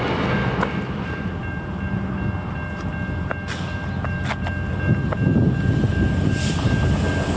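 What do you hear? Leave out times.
VIA Rail passenger train passing on the main line, its steel wheels clattering over the rail joints.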